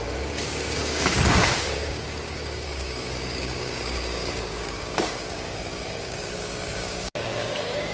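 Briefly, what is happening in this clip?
Chainsaw revving.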